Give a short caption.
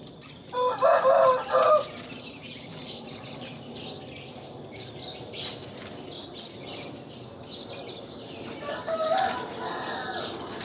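Four loud animal calls stand out over a steady background of small birds chirping.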